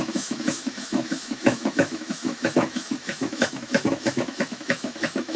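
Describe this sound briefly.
Cauliflower with onion, tomato and spices sizzling in a frying pan while being tossed and stirred, a fast clatter of stirring strokes over the hiss of frying.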